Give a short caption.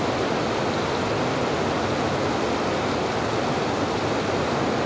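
Steady rain falling on gravel ground and plants: an even, unbroken hiss that holds at the same level throughout.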